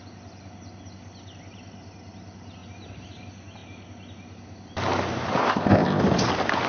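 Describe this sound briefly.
A steady low hum with faint bird chirps.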